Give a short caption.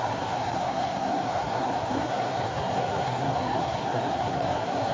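A cooling fan running with a steady whir and hum.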